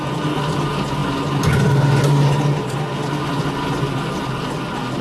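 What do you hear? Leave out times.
Glass lap wheel coasting with its motor switched off, the spinning platter giving a steady hum.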